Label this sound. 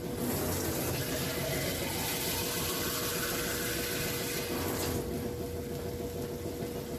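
water tap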